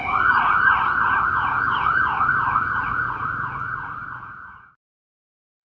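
Police car siren passing: a falling wail changes just after the start into a fast yelp of about three cycles a second. It grows fainter as it moves away and cuts off suddenly near the end.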